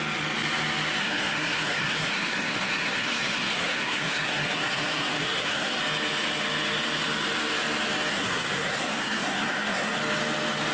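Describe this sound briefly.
Electric flour mill (atta chakki) grinding wheat, belt-driven by a 20 HP electric motor: a loud, steady mechanical drone with a constant hum.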